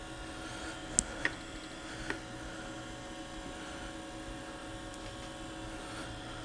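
Steady electrical hum from the powered-on computer and CRT monitor, with a few faint ticks a second or two in.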